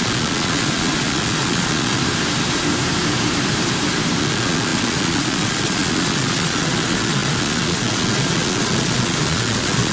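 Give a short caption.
PNMP-800 PVC pulverizer mill running at full speed, a loud, steady whooshing machine noise with a faint high whine.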